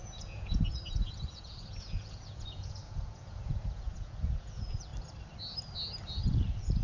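Several birds chirping and whistling in short repeated calls, over irregular low rumbles on the microphone, strongest about half a second in and again near the end.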